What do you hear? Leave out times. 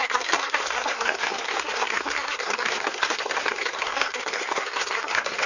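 Charcoal and wood fire under a whole pig spit-roasting as lechon, crackling and sizzling in a dense, even patter of tiny pops as fat drips on the coals.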